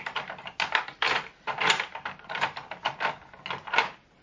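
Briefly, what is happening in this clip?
Plastic lip gloss tubes clicking and clattering against each other and a clear plastic organizer tray as they are picked up and set down, in quick irregular clusters of light taps.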